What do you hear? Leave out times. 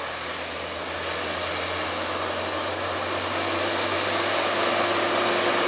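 Heavy diesel trucks passing on a hill road: engines running and tyres rolling.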